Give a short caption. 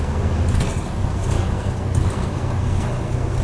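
Cabin noise of a double-decker bus on the move: a steady low engine drone with frequent short rattles and knocks from the bodywork.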